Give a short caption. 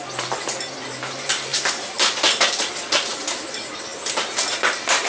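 Used engine oil dripping and trickling from the push mower's oil fill tube into a plastic drain pan: an irregular patter of small ticks as the crankcase drains.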